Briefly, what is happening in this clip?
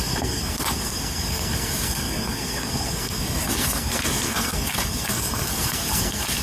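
Hands handling a plastic CD jewel case and its paper booklet: scattered light clicks and taps.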